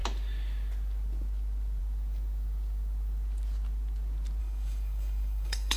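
A couple of sharp metal clicks from a socket and long bar on the car's rear hub nut at the start, then a few faint clicks and more clicks near the end, over a steady low hum.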